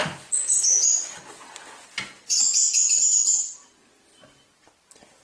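Fabric gas-mask carrying bag being handled: rustling, then two scratchy, high-pitched rubbing sounds, one about half a second in and a longer one about two and a half seconds in, before it goes faint.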